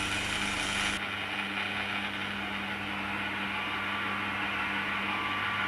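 Steady whirr of a working automaton's motor and mechanism, with a constant low hum underneath.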